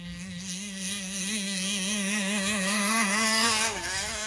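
A Taylor 35cc reed-valve two-stroke engine in an RC boat runs flat out. It grows louder as it comes closer, its pitch warbling rapidly up and down, then the pitch drops and the sound fades near the end. The warble is a flutter at full throttle that the owner blames on a faulty carburetor.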